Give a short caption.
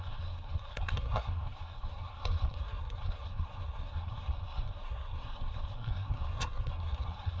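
Steady low rumble of wind on the microphone with the rolling and rattling of a mountain bike being ridden, and a few sharp knocks scattered through.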